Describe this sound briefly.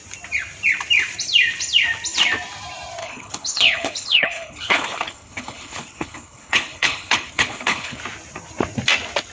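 Sharp knocks and clicks of bamboo sticks being handled and chopped while a frame is built, irregular throughout.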